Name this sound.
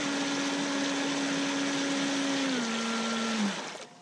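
RC jet boat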